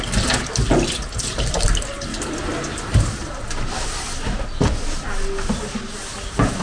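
Tap water splashing into a stainless-steel kitchen sink, then a cloth wiping around the sink and counter, with a few sharp knocks and clatters.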